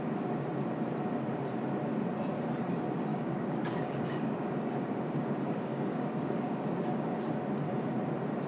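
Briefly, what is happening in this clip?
Steady cabin noise inside an Airbus KC-30A tanker in cruise: an even rush of airflow and engine noise with a faint steady hum under it.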